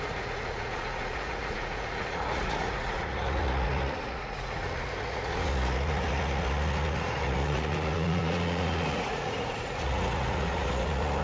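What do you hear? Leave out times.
Peterbilt 386 truck tractor's diesel engine running as the tractor drives around.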